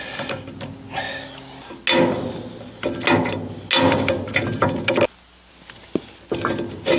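A series of sharp metal clanks and knocks, each ringing briefly, as the pinion on an old cement mixer's jack shaft is worked loose by hand. There is a short silent break a little past halfway.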